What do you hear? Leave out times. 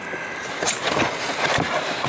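Scattered knocks, clicks and rustling from things being handled in a car's boot: the boot carpet being moved.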